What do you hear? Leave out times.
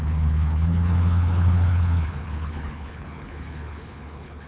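City street traffic.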